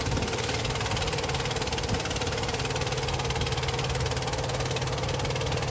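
Boat engine running steadily at an even speed: a low drone with a fast regular pulse that stays level throughout.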